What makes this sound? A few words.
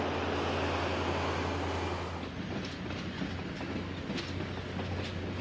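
passenger train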